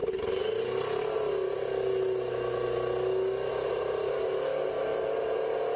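Motorcycle inline-four engine in a home-built dune buggy running steadily just after a cold start, its pitch wavering slightly. It is missing and running on only three cylinders, which the owner suspects is caused by an oily spark plug.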